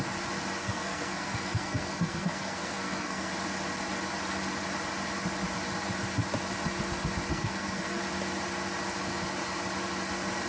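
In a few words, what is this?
room hum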